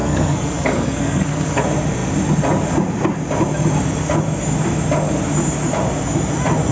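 Heavy diesel machinery running steadily during a tugboat undocking, a low engine drone under a constant hiss, with a few faint knocks now and then.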